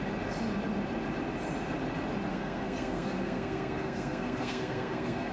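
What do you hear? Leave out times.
CP Series 1400 diesel locomotive running with a steady engine note.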